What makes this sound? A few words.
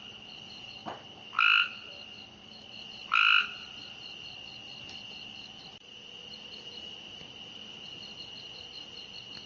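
frog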